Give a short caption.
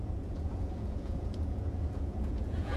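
Steady low drone of a jet airliner's cabin in flight.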